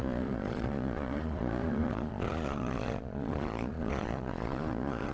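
ATV engine running, with the revs rising and falling twice, about two and a half seconds in and again around four seconds in.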